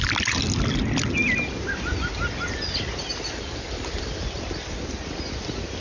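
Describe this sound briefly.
Small waves lapping and sloshing irregularly against a lake's muddy bank over a low rumble.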